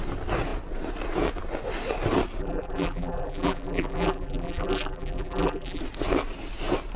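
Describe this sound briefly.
A person biting and chewing slushy ice, with many short crunches and crackles as the ice breaks between the teeth.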